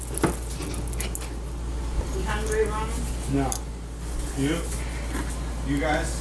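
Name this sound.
handling noise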